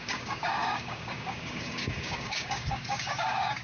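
Chickens clucking: two short calls about half a second in and near the end, with a couple of sharp knocks about two seconds in.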